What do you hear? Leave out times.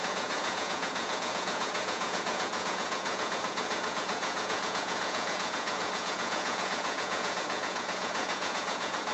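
Yawei HPE servo-driven turret punch press punching sheet metal at high speed: a continuous rapid run of punch strokes, with a steady machine hum underneath.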